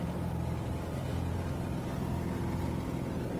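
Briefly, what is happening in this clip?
Piston engine and propeller of a single-engine light aircraft droning steadily, heard inside the cabin.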